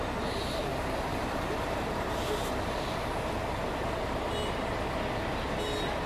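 Steady drone of idling bus engines and traffic at a busy bus station.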